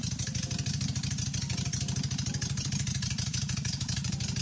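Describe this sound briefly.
Honda Shadow Ace V-twin engine running steadily, fed by a single carburettor freshly rejetted with new main and idle jets.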